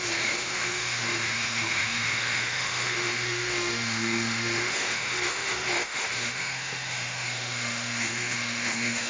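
Handheld rotary tool running steadily, its small disc grinding off the stubs of the old window posts on a diecast toy cab. The motor's pitch and level sag briefly about five and a half seconds in, then recover.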